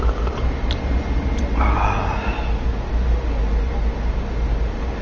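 Steady low rumble of street background noise, with a short slurp of hot broth from a paper cup about two seconds in.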